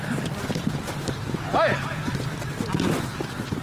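Football being kicked on a grass pitch: a few sharp thuds of boot on ball, the loudest about three seconds in, with lighter scuffs of players running. A brief shout from a player about two seconds in.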